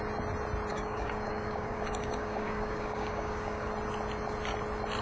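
Steady faint electrical hum with a couple of steady low tones, and light scattered clicks of a computer mouse.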